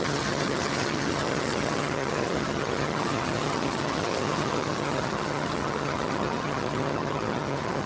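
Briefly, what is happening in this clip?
Rushing river water, a loud steady rush.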